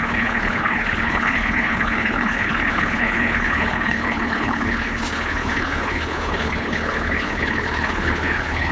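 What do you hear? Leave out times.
1989 M998 Humvee's 6.2-litre V8 diesel engine idling steadily.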